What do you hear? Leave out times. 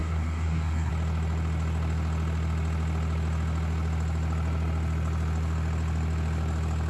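Massey Ferguson 245 tractor engine running steadily while working a rotary tiller through garden soil.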